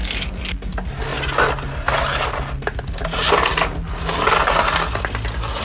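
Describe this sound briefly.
Small plastic cargo boxes and a plastic crate rattling in the bed of a toy RC pickup and clattering onto concrete as they fall out.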